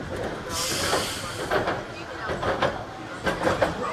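Roller coaster train rolling into the station, with a short burst of air hiss about a second in and voices around it.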